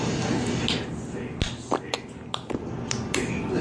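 A finger picking at the lower front teeth and lips makes a string of about eight sharp, irregular clicks and taps, starting about half a second in; the loudest comes a little before the middle.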